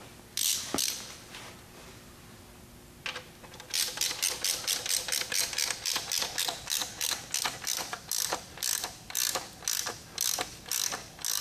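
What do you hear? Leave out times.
Hand ratchet clicking as it runs down the connecting-rod cap bolts to make them snug.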